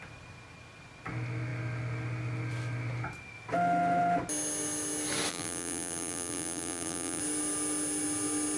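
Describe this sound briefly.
Stepper motors of a home-built CNC mill driving the axes through ball screws: a steady electric whine of several held tones.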